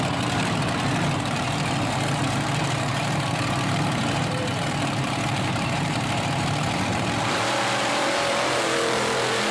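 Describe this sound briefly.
Monster truck engine revving up and down again and again as it drives.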